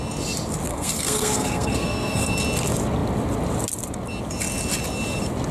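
Trowel digging and scraping in wet shingle, with sharp clicks of metal on stones, while a metal-detector pinpointer sounds a steady high tone twice as it finds a buried target, which turns out to be a bottle top. A steady noise of city traffic runs underneath.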